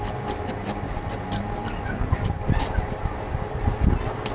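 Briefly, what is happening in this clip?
A knife blade shaving thin slices off a fresh bamboo shoot: repeated crisp cutting clicks at an uneven pace, over a faint steady hum.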